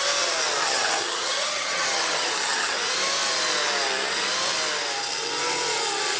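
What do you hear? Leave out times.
Angle grinder fitted with an Arbortech carving disc cutting into a round of firewood, its motor whine dipping and recovering in pitch again and again as the blade bites and eases off.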